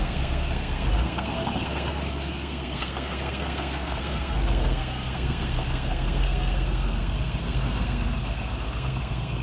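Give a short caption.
Heavy diesel engine of earthmoving machinery running under varying load, its pitch shifting up and down a little.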